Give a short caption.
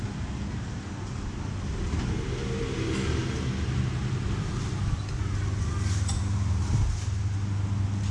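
A motor vehicle engine running with a steady low hum, amid general street traffic noise.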